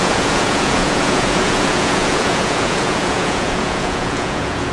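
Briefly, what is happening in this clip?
El Estrecho waterfall.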